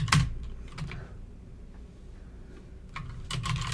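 Computer keyboard typing: a few keystrokes in the first second, a pause, then more keystrokes near the end, as a reply is entered at a terminal prompt.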